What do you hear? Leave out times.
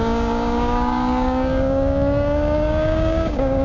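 Honda CB650R's inline-four engine under way.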